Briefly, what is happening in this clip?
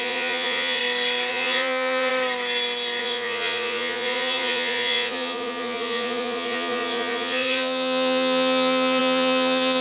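Combination jointer and thickness planer running under load: a steady motor whine whose pitch sags each time the cutterhead bites into the board, with the hiss of the knives planing wood.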